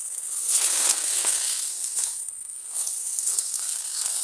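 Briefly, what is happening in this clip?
Tall grass and reed stems rustling and swishing as someone pushes through them by hand.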